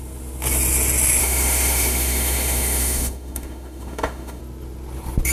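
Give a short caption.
A wooden stick scraping wet clay on a spinning potter's wheel as a jar is trimmed.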